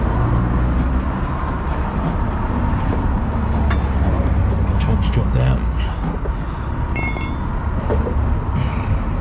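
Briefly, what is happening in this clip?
Heavy recovery truck's engine running while its hydraulic underlift is worked by remote control: a steady rumble with a faint whine and scattered metallic clinks.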